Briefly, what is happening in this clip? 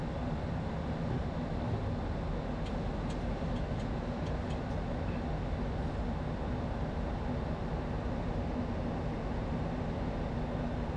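Steady cabin noise on a Boeing 737-800 flight deck in flight: a constant rush of airflow and engine drone with a low steady hum underneath.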